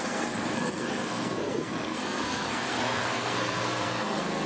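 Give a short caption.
Steady high whine and rushing noise of a parked Embraer E175 airliner's auxiliary power unit, heard on the apron and up the boarding stairs to the door.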